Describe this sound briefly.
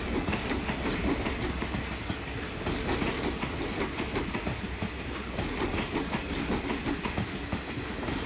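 Passenger coaches of an express train rolling past on the next track, their wheels clattering over the rail joints in a steady rhythmic clickety-clack as the train gathers speed.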